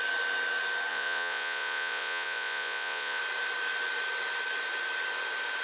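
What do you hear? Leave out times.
Large drum sander running with a wooden piece pressed against the abrasive sleeve to rough in its shape, over the steady rush of a dust collector.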